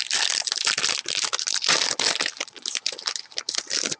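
Foil wrapper of a baseball card pack crinkling and tearing as it is handled and ripped open: a dense crackle that stops shortly before the end.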